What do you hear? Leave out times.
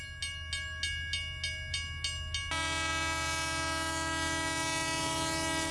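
Train horn sounding over the low rumble of a moving train.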